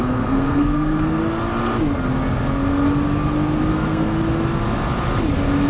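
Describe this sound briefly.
Nissan GT-R's twin-turbo V6 heard from inside the cabin under hard acceleration.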